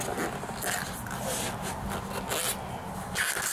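A rubber bicycle inner tube being stretched and worked over a shovel handle: a few short rubbing, scraping rustles, the loudest near the end.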